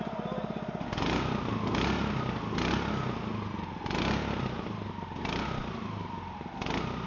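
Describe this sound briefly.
Mud Skipper 7.5 hp Hemi engine on a surface drive mud motor idling.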